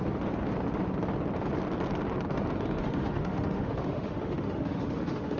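Space Shuttle in powered climb: a loud, steady, dense crackling rumble from its solid rocket boosters and main engines.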